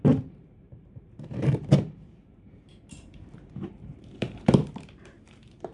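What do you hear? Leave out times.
Scissors cutting along the sealed seam of a cardboard box.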